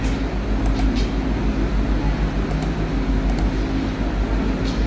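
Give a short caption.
Sparse clicks from a laptop being worked while a document is edited.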